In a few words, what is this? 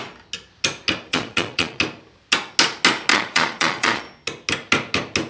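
hammer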